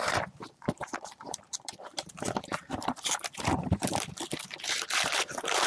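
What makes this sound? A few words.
plastic wrapping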